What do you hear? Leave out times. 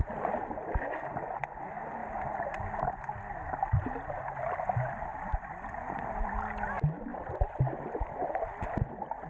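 Swimming-pool water heard underwater through a GoPro's waterproof housing.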